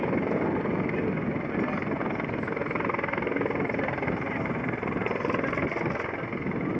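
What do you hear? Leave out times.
Bell 412 helicopter hovering low, its rotor and turbine engines running steadily.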